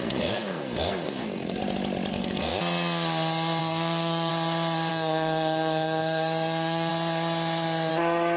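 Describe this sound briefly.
Chainsaw on a Logosol F2 chainsaw mill, just started and running unevenly with a couple of quick revs.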